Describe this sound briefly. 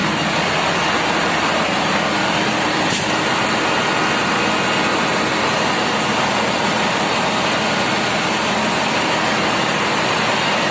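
Loud, steady din of a ship's engine room with the large main diesel engine running.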